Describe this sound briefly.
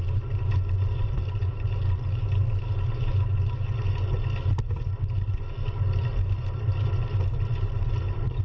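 Steady low rumble of wind buffeting a handlebar-mounted GoPro's microphone while riding a road bike, with tyre and passing-car noise underneath.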